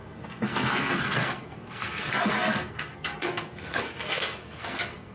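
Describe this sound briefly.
Handling noise from an opened microwave oven and its cables being moved about: a few sharp clicks.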